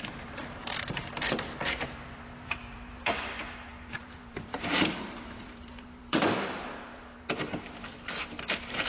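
Quarter-inch hand ratchet clicking in quick runs as the fan-shroud bolts are run down by hand into the new radiator's plastic tank. A few louder knocks of tool and parts come in between, the loudest with a short ring.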